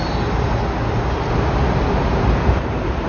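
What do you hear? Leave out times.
Electric commuter train approaching a station platform, a steady low rumble of the train on the rails.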